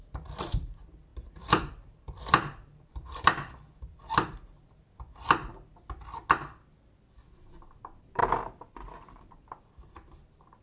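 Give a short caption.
Kitchen knife chopping on a wooden cutting board.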